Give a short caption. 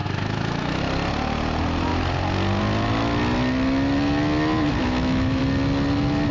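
KTM 390 Adventure's single-cylinder engine accelerating under load.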